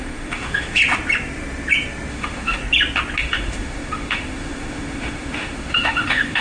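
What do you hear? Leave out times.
Budgerigar chattering softly with its head inside a hollow bell toy: clusters of short chirps and clicks with pauses between.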